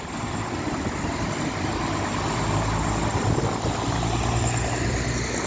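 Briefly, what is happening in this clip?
A diesel track maintenance vehicle passes close by with its engine running in a low drone, over steady rail and wheel rumble.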